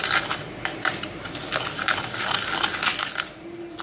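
A plastic spoon stirring a gritty paste of sugar and olive oil in a plastic cup: scraping with quick, uneven clicks and taps against the cup, easing off near the end.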